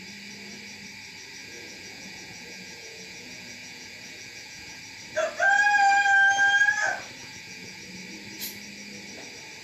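A rooster crows once about halfway through, one loud call that rises and then holds for about a second and a half, over steady cricket chirping.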